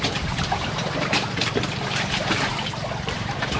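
Water trickling and splashing, with many small sharp clicks and knocks as a metal tank is handled, over a steady low hum.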